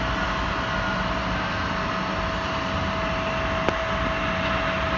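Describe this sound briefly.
Steady aircraft noise at an airport: an even drone with a constant high-pitched whine, unchanging throughout.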